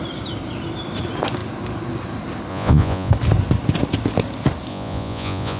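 Clicks and knocks of a wire bird cage and its plastic feeder being handled: two sharp clicks, then a quick clattering run of knocks in the middle. Faint high chirps from a small parrot near the start.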